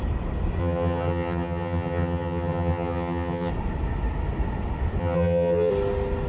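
Dubai Metro train running, a steady low rumble heard inside the carriage. Near the end a two-note falling chime sounds, the signal before the next-station announcement.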